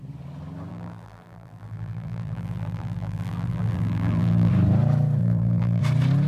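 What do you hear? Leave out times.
Subaru Impreza's flat-four boxer engine revving up and down as the car slides past sideways on snow with its wheels spinning and throwing snow.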